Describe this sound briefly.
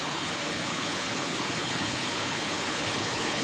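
Italian FS E.652 electric locomotive approaching and passing at speed with a freight train of loaded flat wagons.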